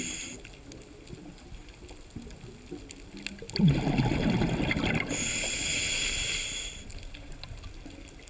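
A scuba diver breathing through a regulator underwater: a hiss of inhaling near the start, a burst of exhaled bubbles about three and a half seconds in, then another inhaling hiss lasting about a second and a half, with quieter pauses between breaths.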